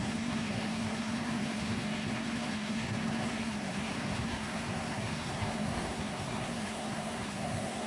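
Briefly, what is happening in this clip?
Sawmill machinery running steadily: a constant engine-like hum under a broad hiss.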